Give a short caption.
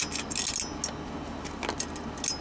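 Ratchet wrench clicking in quick runs as bolts are tightened on a steel power tower frame.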